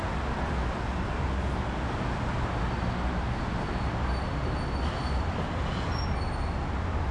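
Steady road traffic noise from a busy multi-lane road, heavy with low rumble.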